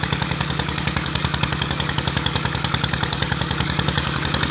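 The 11-horsepower single-cylinder diesel engine of a converted walk-behind tractor runs steadily under load while ploughing, chugging at about a dozen beats a second.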